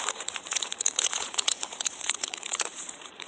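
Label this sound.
rustling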